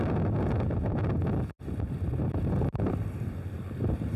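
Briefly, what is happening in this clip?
Wind buffeting the microphone, a loud, steady rushing rumble.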